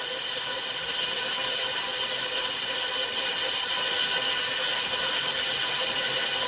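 JPT MOPA 100W fiber laser marking machine engraving an aluminum plate: a steady high hissing buzz with several held tones, with a few faint ticks.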